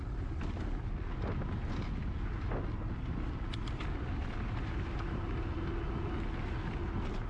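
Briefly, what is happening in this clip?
Wind rumbling over a camera microphone on a moving mountain bike, a steady low roar from the ride along a dirt singletrack. Scattered clicks and rattles from the bike jolting over bumps.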